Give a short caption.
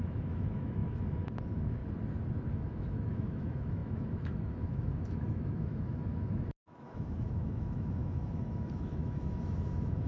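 Shanghai maglev train running at high speed, heard from inside the passenger cabin: a steady low rumble of air and running noise with a faint steady whine.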